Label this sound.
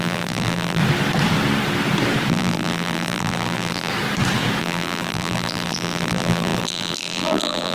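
basketball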